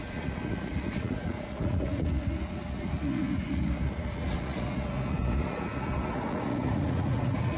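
Corded electric dog clippers buzzing as they cut through a dog's shaggy coat. The low hum weakens and wavers in the middle as the blades work into the fur, then comes back strongly near the end.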